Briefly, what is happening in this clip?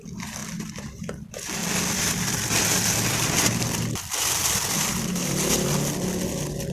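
Thin plastic grocery bags rustling and crinkling as they are handled and opened, in bursts with short pauses.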